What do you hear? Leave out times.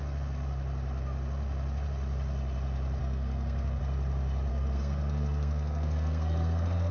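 Komatsu D51PX bulldozer's diesel engine running continuously.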